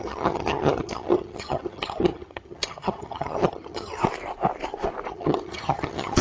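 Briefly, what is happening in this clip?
Close-miked crunching and chewing of crushed, powdery frost ice: dense, irregular crackles.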